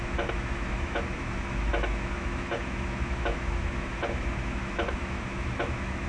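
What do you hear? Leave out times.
Snare drum strokes played back from a notation score: light, evenly spaced single strokes of a stick-control sticking exercise, heard as a steady ticking pulse over a constant hum.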